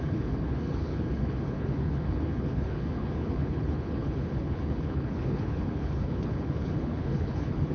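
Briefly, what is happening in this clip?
Steady cabin drone of an Airbus A320 airliner in flight: even, low engine and airflow noise with a faint steady whine on top.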